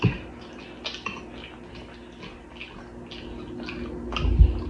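Close-miked eating sounds: chewing with lip smacks, a string of small irregular clicks. A low thump about four and a half seconds in.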